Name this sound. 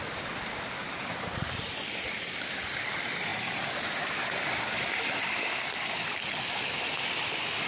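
water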